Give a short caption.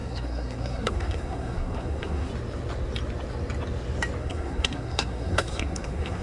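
Eating sounds: spoons and chopsticks clicking against stainless-steel bowls, with scattered small ticks throughout over a steady low rumble.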